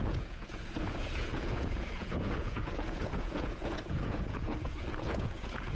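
Mountain bike descending a rough trail: wind on the microphone, with the tyres rolling over dirt and rocks and the bike rattling with many small knocks over the bumps.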